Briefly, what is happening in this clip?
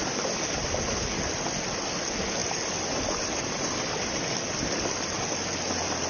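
Shallow rocky stream running over boulders in a small cascade: a steady rush and splash of flowing water.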